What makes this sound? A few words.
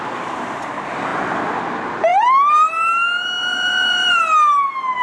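siren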